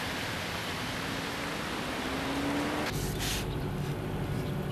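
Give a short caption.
Steady road traffic noise, a continuous wash of passing cars.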